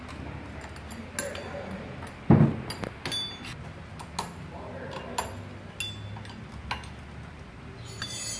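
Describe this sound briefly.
Scattered metallic clinks and taps of a wrench, nuts and a steel disc as a homemade steel jig is bolted to a wheel hub bearing for pressing the hub out.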